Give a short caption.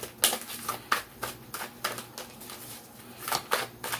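Deck of tarot cards being shuffled by hand: a run of quick, irregular card snaps and flicks, with two short lulls.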